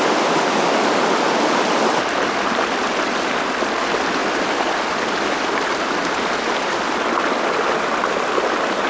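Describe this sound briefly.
Creek running: a steady rush of flowing water.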